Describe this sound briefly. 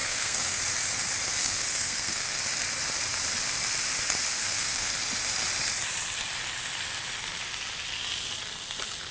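Thin smashed 80/20 beef patties frying on a hot griddle over charcoal.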